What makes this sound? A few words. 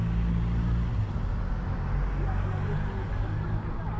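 car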